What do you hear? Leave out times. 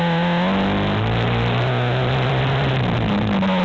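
Yamaha Raptor quad bike engine running on the move, its pitch rising and falling as the throttle is opened and eased off again and again.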